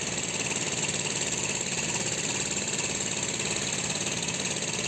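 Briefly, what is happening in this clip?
Steady mechanical drone of a passenger train standing at the platform, running evenly with a low engine-like hum.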